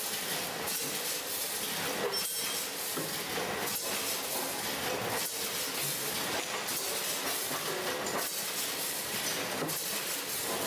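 Vertical form-fill-seal oat packaging machine running: a steady hiss and clatter, with a sharp knock about every second and a half, the rhythm of its bag-forming and sealing cycle.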